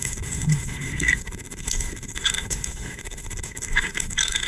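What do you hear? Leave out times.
Underwater sound picked up inside a Waterwolf camera's waterproof housing: scattered clicks and ticks over a low background.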